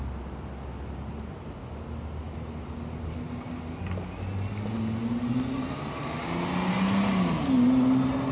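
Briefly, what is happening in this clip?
Nissan GT-R's twin-turbo V6 accelerating away, its note climbing in pitch and growing louder.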